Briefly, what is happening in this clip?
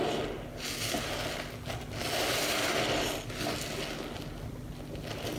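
Soapy, water-soaked sponges squeezed by hand again and again in a sink of suds.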